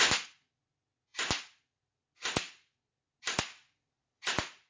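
Airsoft gun firing five single shots, about one a second, each a sharp crack with a short fading tail.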